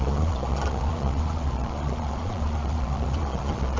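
Pontoon boat's outboard motor running steadily at low cruising speed, a constant low drone with some wind and water noise over it.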